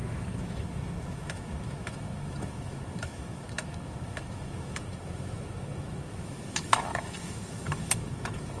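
A car driving slowly, heard from inside the cabin: a steady low rumble of engine and tyres, with scattered light clicks and a sharper cluster of clicks about six and a half and seven and a half seconds in.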